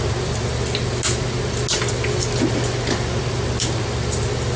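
Fingers picking at and peeling the paper backing off double-sided tape: a handful of short, sharp ticks and crackles at irregular intervals.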